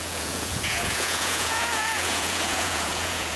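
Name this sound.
wind and skis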